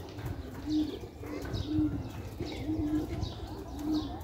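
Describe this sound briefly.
Domestic pigeons cooing on a loft roof.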